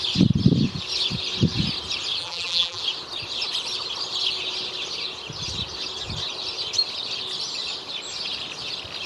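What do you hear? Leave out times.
Small garden birds chirping and twittering continuously, a dense chorus of short high calls.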